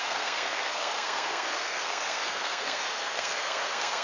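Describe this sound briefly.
Creek running high in flood: fast water rushing steadily, a constant even hiss.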